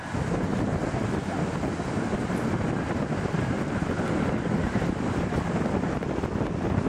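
Wind buffeting the camera microphone: a steady rushing noise that flutters in the low range throughout.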